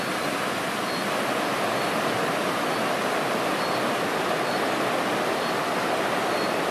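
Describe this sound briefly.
Shallow rocky mountain stream rushing over stones, a loud steady wash of water.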